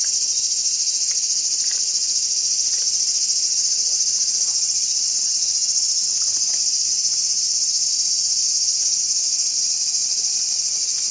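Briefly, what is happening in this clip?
Loud, steady, high-pitched drone of a summer insect chorus, with a few faint clicks underneath.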